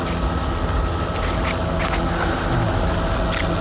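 Helicopter engine and rotor running steadily, a constant whine over a low rumble, heard from on board.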